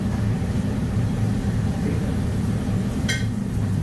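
Steady low machine hum, like a kitchen appliance or ventilation motor running, with one short high clink about three seconds in.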